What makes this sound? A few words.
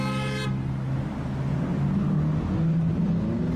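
car horn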